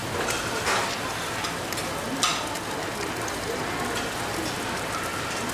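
Steady sizzling hiss of food frying on a hot griddle, with small crackles and soft clicks.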